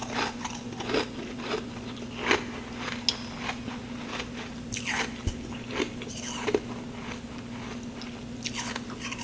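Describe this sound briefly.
A person chewing and crunching humidifier frost snowballs.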